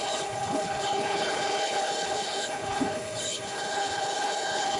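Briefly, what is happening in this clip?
CNC router spindle running with a steady whine while its bit mills a pocket into a wooden board.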